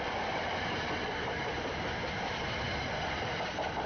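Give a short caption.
MBTA commuter coaches rolling past with wheels clattering.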